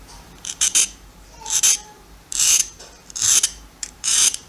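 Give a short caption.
A Japanese hardness-testing file, the 60 Rockwell file, drawn again and again across a hardened 15N20 steel blade.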